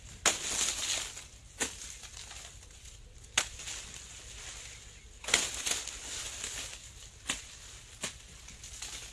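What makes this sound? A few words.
machete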